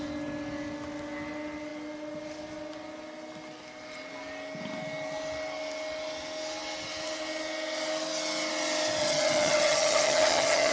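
Electric motors and propellers of several E-flite Cessna 150 foam RC model planes in flight: a steady whine of several close tones that drift slowly in pitch. It fades slightly, then grows louder and hissier as the planes come closer in the last few seconds.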